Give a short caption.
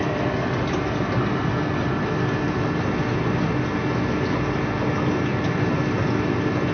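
Aquarium pumps and filtration running steadily: a continuous hum with several steady tones over a wash of water noise.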